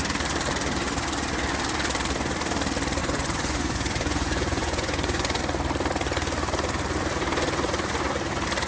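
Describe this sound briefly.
Single-engine helicopter flying low and close, its main rotor beating steadily with a deep, even throb.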